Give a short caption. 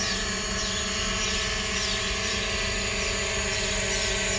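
Multirotor drone's motors and propellers buzzing steadily.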